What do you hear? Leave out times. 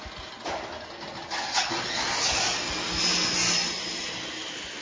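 Electric arc welding on a steel roof frame.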